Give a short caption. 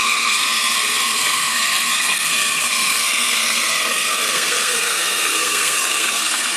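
Austerity 0-6-0 saddle-tank steam locomotive drawing into the station with a train, its sound growing louder as it nears.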